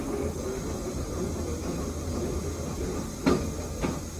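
Metro train rolling slowly along depot track with a steady low rumble. About three and a half seconds in, its wheels give two sharp clacks half a second apart, the first louder.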